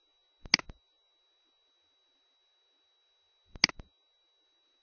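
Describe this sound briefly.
Computer mouse clicks.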